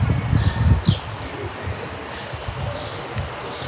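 Small birds chirping in short calls over a faint, gusty wind rumble on the microphone. The wind is strongest in the first second, then drops away.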